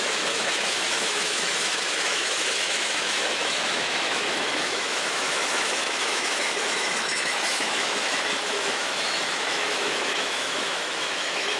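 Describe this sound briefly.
Freight cars of a CN manifest train rolling past: a steady, continuous clatter and rumble of steel wheels on the rails.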